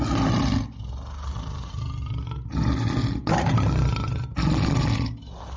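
Lion roaring: several deep roars, each about a second long, with short breaks between them.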